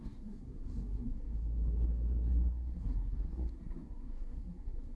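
Car's engine and road rumble heard from inside the cabin while driving slowly: a low, steady rumble that swells in the middle and eases about four seconds in.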